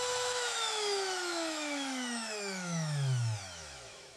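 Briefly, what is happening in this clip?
A Bosch trim router routing the saddle slot in an acoustic guitar's bridge.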